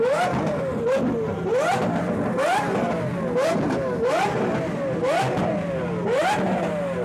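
A sports car engine revved over and over, about once a second: each rev climbs quickly in pitch and then falls back before the next, with a steady engine hum beneath.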